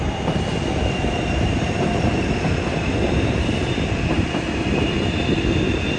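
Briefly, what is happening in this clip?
Locomotive-hauled NS Intercity train rolling past with a steady rumble and wheels clicking over the rail joints.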